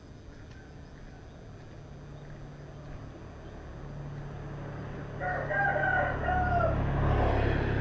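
A motorbike engine draws near and passes close by, growing louder and loudest near the end. A rooster crows once about five and a half seconds in, a call of just over a second.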